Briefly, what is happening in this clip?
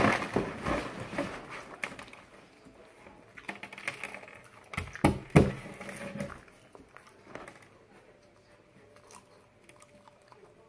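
Chex cereal rattling inside its cardboard box as it is shaken and poured out onto a wooden tabletop in several bouts.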